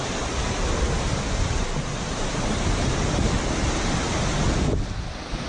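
Sea surf churning against the rocks below a cliff, mixed with wind rumbling on the microphone. The sound is a loud, steady roar. About four and a half seconds in, the higher hiss drops away abruptly.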